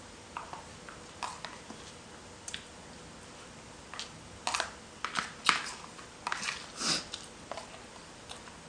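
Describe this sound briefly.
Eating sounds: food taken by hand from plastic and glass bowls, with irregular clinks and taps of dishes and a spoon and some chewing.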